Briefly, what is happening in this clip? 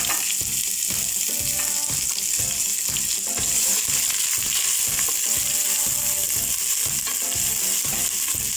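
Diced red onions sizzling in hot oil in a steel pot, stirred with a wooden spatula.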